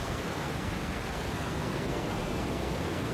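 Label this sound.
waterfall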